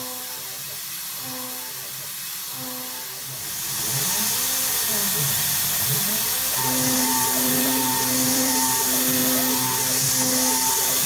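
Homemade CNC mill's spindle cutting an aluminium part, with a steady hiss from the air/coolant nozzle aimed at the cutter. The hiss gets louder about three and a half seconds in.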